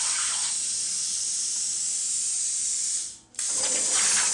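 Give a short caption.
Hypertherm plasma cutter on a CNC table cutting 16-gauge mild steel: a loud, steady high hiss of the arc.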